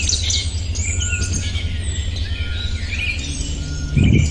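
Small birds chirping and calling over a steady low rumble, with a brief lower sound near the end.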